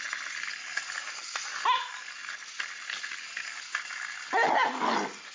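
A dog vocalising in play at a small moving robot. There is one short, sharp yip about one and a half seconds in, then a longer, lower whining bark past the middle, and a brief yip at the very end.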